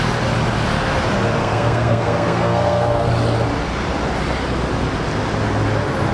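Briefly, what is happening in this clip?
Street traffic noise.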